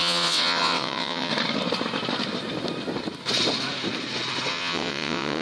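Rally car engine running hard under load, heavy with road and wind noise, with a brief dip and surge about three and a half seconds in.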